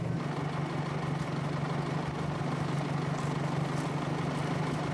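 Railway speeder (track motor car) engine running, a steady low hum that holds even throughout.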